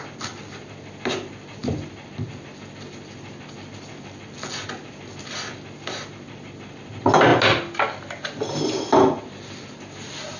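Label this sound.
knife chopping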